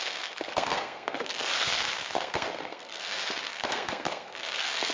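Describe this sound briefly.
Fireworks: a dense, unbroken barrage of bangs, pops and crackles as many rockets and firecrackers go off at once, with no pause.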